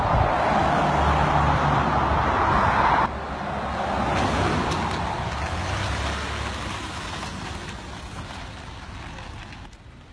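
Road traffic passing on a dual carriageway, a steady loud rush of tyre and wind noise. It cuts off abruptly about three seconds in, giving way to a quieter steady outdoor noise that slowly fades.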